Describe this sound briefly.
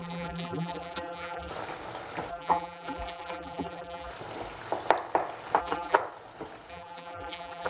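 A spatula stirring bottle gourd and tomato stew in a sizzling pan.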